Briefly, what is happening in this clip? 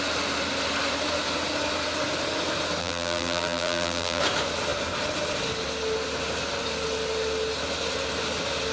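Diesel engines of two tracked excavators running steadily as they dig.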